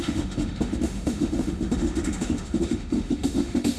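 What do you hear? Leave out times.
Freight train's tank cars and covered hoppers rolling steadily past: a continuous deep rumble of steel wheels on rail, with constant clicking and a few sharper clicks.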